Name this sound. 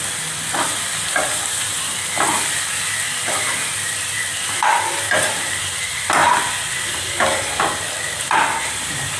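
frying pan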